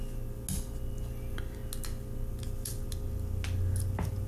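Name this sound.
toy car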